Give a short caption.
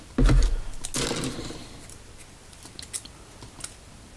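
Wooden skewers being snipped to length with clippers: a few sharp snaps.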